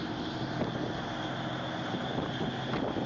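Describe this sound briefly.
Wind buffeting the microphone and waves rushing and breaking along a ship's hull in rough seas, with a steady low engine rumble beneath.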